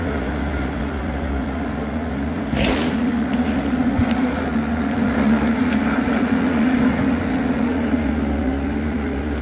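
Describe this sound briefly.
HSM 208F forestry forwarder's diesel engine running steadily under load as the machine drives along the track, a steady hum with a higher whine that wavers in pitch.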